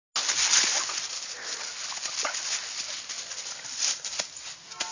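Dry fallen leaves crunching and rustling underfoot as a dog runs through them, starting abruptly and loudest in the first second, then easing off. A sharp click about five seconds in.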